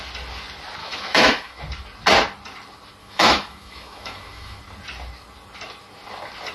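Three sharp leather slaps about a second apart, a pair of leather gloves struck against a gloved palm.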